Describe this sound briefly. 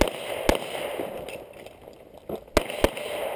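Pistol fired in fast pairs and short strings of shots.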